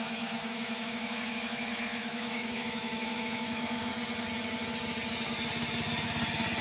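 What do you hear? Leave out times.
SJRC F22S 4K Pro quadcopter drone hovering at close range, its propellers giving a steady, many-toned whine.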